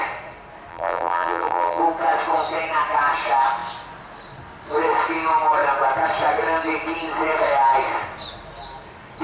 Aclimação, São Paulo - Seller from his truck announcing some strawberries
From the window of the flat, recording of a seller of strawberries above the park Aclimaçao, Sao Paulo.
Recorded by a binaural Setup of 2 x Primo Microphones on a Zoom H1 Recorder